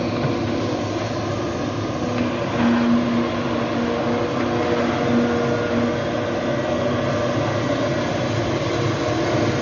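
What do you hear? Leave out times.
Hitachi ZX-210 long-reach excavator's diesel engine running steadily under working load.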